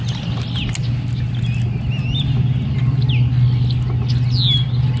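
Birds chirping in short, sliding calls over a steady low hum, with one sharp click about a second in.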